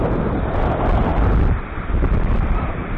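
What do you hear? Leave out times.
Strong wind buffeting the camera microphone with a loud, steady rumble, over the surf of a stormy sea.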